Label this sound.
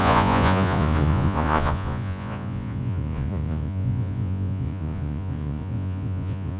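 car exhaust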